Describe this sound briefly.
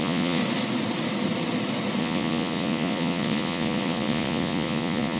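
Chicken and beef sizzling on a stovetop griddle pan, over a loud, steady mechanical hum.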